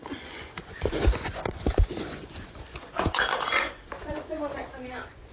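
Dull thumps about one and a half seconds in, then a short, sharp high-pitched burst about three and a half seconds in, as a rabbit bolts into a purse net set over its burrow. Low voices follow near the end.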